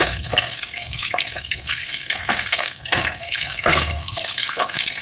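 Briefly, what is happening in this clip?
Fish deep-frying in hot oil in a pot: a steady sizzle full of fine crackles and pops.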